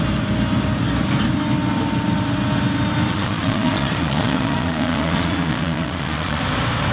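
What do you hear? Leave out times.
Ropa Panther self-propelled sugar beet harvester at work.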